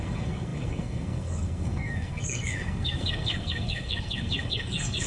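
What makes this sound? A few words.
bird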